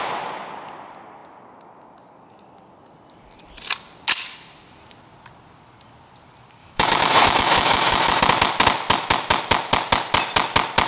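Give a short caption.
AR-15 with a Franklin Armory BFSIII binary trigger firing in binary mode, one shot as the trigger is pulled and one as it is released. There are two quick pairs of shots.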